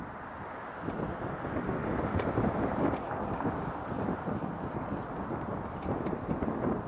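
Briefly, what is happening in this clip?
Wind rushing over the microphone of a moving bicycle.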